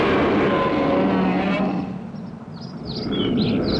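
The tail of a loud, noisy rumble with a wavering drone in it fades away over the first two seconds. Then birds chirp in short high calls.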